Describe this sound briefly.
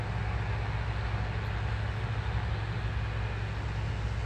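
New Holland combine harvester running steadily while harvesting wheat: a constant low drone of its engine with an even wash of mechanical noise over it.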